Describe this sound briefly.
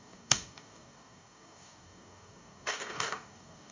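K'nex plastic rods, connectors and gears clicking and clacking as they are handled and snapped together: a handful of sharp clicks.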